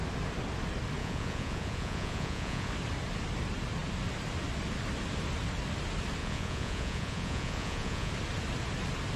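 Mountain river rapids: whitewater rushing steadily, an even noise without a break.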